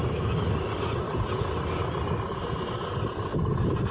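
Radio-controlled rock crawler's electric motor and gears whining steadily as it crawls over loose dirt, with a low rumble and a few short knocks near the end.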